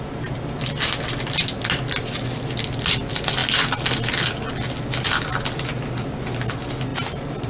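Foil wrapper of a Panini Chronicles basketball card pack being torn open by hand, crinkling and ripping in a series of sharp crackles.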